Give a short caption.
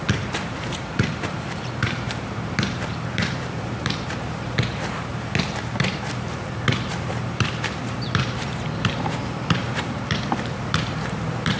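A size one soccer ball being juggled with the feet.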